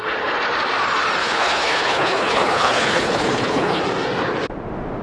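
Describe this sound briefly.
F-15 fighter jets flying in formation: a loud, steady rush of jet engine noise.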